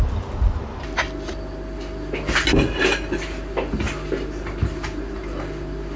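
Light knocks and clinks of a knife and a ceramic plate being handled while a whole fish is stuffed, the loudest knock about two and a half seconds in.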